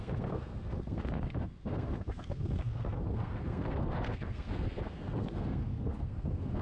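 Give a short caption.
Loud, gusting wind buffeting the camera microphone, over ocean surf breaking on the rocks below.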